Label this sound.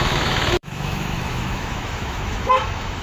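vehicle horn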